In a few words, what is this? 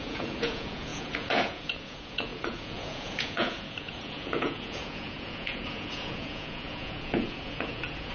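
rolling pin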